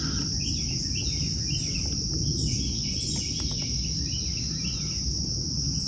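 Woodland ambience: a steady high-pitched insect chorus, with short repeated bird chirps from about half a second in to about five seconds.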